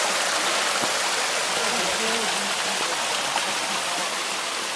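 Steady rush of running water, an even hiss, with faint voices in the background about two seconds in.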